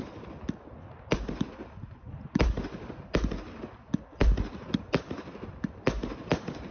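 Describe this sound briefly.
Top G 293-shot firework cake firing shot after shot.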